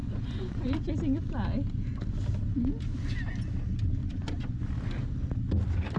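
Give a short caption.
Small boat outboard motor idling steadily, with occasional knocks from the hull.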